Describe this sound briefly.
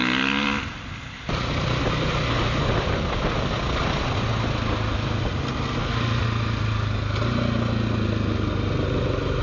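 Single-cylinder four-stroke KTM EXC enduro motorcycle engine revving hard, its pitch climbing and falling again and again with brief throttle cuts between.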